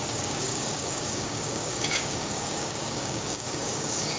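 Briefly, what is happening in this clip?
Spice paste sizzling in hot oil in an aluminium pan while it is stirred with a spatula.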